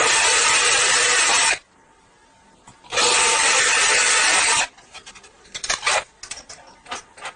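Electric hand drill boring shallow holes into the wooden back panel of a speaker cabinet through a metal wall bracket: two grinding bursts of under two seconds each, followed by a few light clicks and knocks.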